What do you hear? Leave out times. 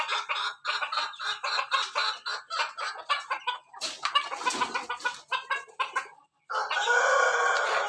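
Pelung–Bangkok crossbred chickens clucking and calling continuously.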